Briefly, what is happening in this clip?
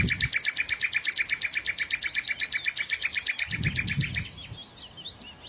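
Common nightingale singing. Its phrases are long, fast trills of rapidly repeated notes separated by pauses.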